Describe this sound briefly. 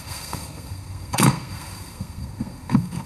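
Car battery terminal clamp being fitted and tightened.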